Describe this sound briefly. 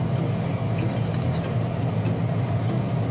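A steady low hum throughout, with a few light clicks and taps from small parts and tools being handled on the bench.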